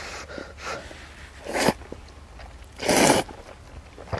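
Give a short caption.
A person eating noodle soup and gimbap: quiet chewing, broken by a few short, louder noisy bursts.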